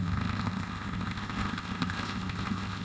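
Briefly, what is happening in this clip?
Swaraj 855 tractor's three-cylinder diesel engine running steadily under load while it drives a PTO fan that sprays wet mud, growing gradually louder as the tractor comes closer.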